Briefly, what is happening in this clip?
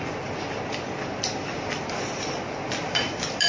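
Metal spoon clinking against a glass bowl, each strike ringing briefly.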